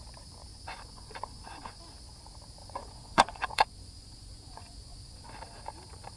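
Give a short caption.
Steady high insect chorus over a low rumble, broken by a few sharp clicks.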